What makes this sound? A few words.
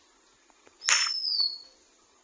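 bird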